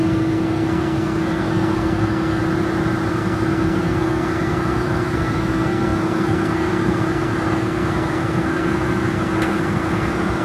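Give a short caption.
Steady hum of factory machinery: one constant tone over an even drone, with no distinct strokes or changes.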